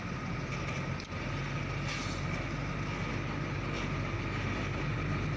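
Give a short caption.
Heavy diesel container truck running as the tractor pulls a loaded container trailer across the yard. Its engine is a steady hum throughout, broken by a few short hisses.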